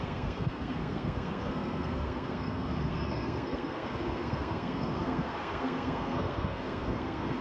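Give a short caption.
Wind buffeting the microphone over the steady roar of jet airliners taxiing on the apron, with a faint high whine running throughout.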